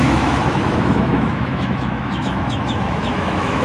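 A brood of ducklings peeping, with several short, high, falling peeps standing out near the middle; the sound cuts off abruptly just before the end.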